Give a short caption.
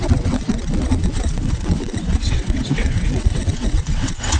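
Open safari vehicle driving along a bumpy dirt track: steady road and engine rumble with frequent small knocks and rattles from the vehicle jolting.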